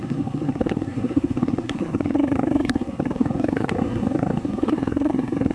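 Dirt bike engine running at low revs with a fast pulsing beat as the bike is ridden over a rocky trail, the throttle easing off and picking up again several times.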